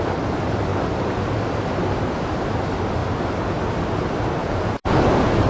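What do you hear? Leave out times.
Mountain stream rushing over boulders in a small cascade, a steady rush of splashing water.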